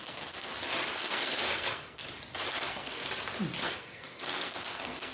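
Crinkling, rustling handling noise in three bouts of one to two seconds each, the loudest about a second in.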